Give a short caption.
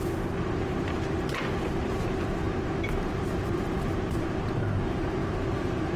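Steady hum of a fan-type room machine, with a few light clicks as gloved hands handle a brittle hot-glue-and-glass snowflake on the table.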